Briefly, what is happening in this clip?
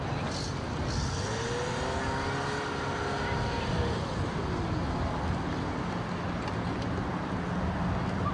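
Small car's engine running at low speed as it is driven through a course.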